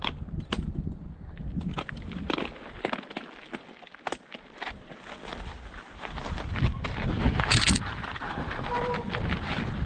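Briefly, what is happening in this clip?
Mountain bike descending a rough snowy trail.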